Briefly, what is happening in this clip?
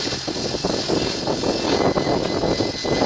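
Gas welding torch flame burning with a steady hiss as a filler rod is fused into a seam on a steel motorcycle silencer.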